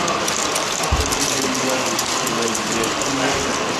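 Indistinct chatter of people talking in the background, with faint irregular clicking and a single low thump about half a second in.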